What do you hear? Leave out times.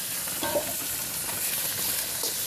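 Pork and chicken pieces frying in hot oil in a wok over a wood fire.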